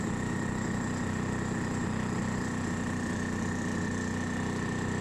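Handheld corded power tool running steadily under load as it cuts into a concrete basement wall, a constant machine drone with a steady high whine.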